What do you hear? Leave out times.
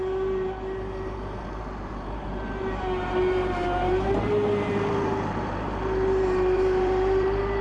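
Cat Challenger MT765C tracked tractor running, its diesel engine droning with a steady high whine on top.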